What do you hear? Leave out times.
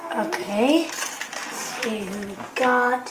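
A child's voice making short, wordless exclamations that slide up and down in pitch.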